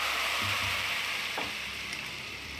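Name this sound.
sizzling oil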